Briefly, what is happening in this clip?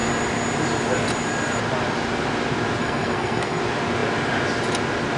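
Steady mechanical hum and hiss of running laboratory equipment.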